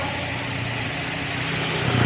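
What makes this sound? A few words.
vehicle engine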